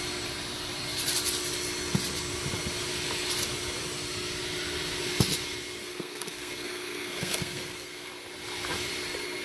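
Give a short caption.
Vacuum cleaner running with a steady motor whine as its hose cleans the car's floor carpet.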